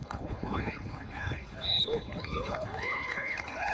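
Many voices of players and spectators talking and calling out at once, with a brief high whistle blast about halfway through.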